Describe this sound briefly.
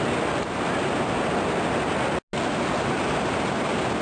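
Whitewater rapids of a mountain river rushing steadily, a loud, even wash of water noise.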